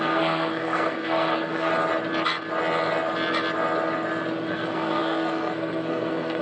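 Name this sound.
boring machine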